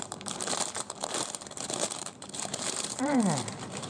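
Clear plastic packaging bag crinkling and rustling as hands unwrap a small plastic toy fan from it, a continuous run of sharp crackles.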